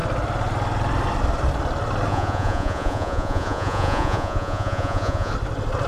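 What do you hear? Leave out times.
Motorcycle engine running steadily while the bike is ridden, heard from the rider's position on the bike.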